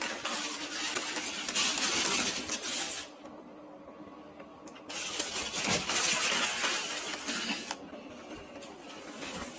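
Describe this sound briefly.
Tissue paper rustling and crinkling as a gift box is unwrapped.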